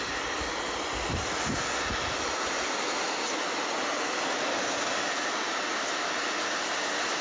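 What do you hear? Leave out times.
Handheld hair dryer blowing a steady rush of air while drying a wet cockatiel.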